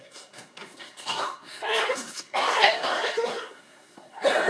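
Coughing and hacking in several fits, the loudest about two and a half seconds in, from choking on a dry mouthful of ground cinnamon.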